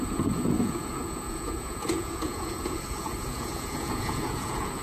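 Automatic bottle-loading turntable running with a steady mechanical hum and high whine, empty bottles clattering and knocking against each other and the rim as it turns, with louder knocks about half a second in and about two seconds in.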